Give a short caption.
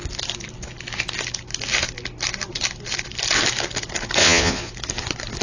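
Trading card pack wrappers crinkling and tearing as packs of basketball cards are opened by hand, with the cards rustling as they are handled, in irregular crackles.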